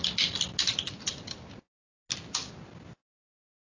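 Typing on a computer keyboard: a quick run of keystrokes over the first second and a half, then two more clicks about two and a half seconds in.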